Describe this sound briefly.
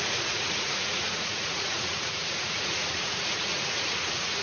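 Shallow water rushing and splashing down a concrete spillway, a steady loud hiss of whitewater.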